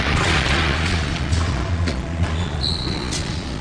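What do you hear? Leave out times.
Scattered sharp knocks of tennis balls bouncing and being hit, over a steady low hum in a large indoor tennis hall.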